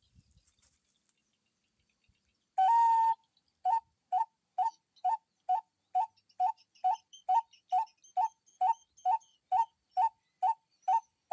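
Homemade pipe bird call (piuh) blown to imitate the call of a white-breasted waterhen (ruak-ruak): one long whistle about two and a half seconds in, then a steady run of short rising whistle notes, about two a second. The pipe is set deep for calling birds at close range.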